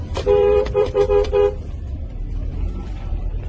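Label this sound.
car horn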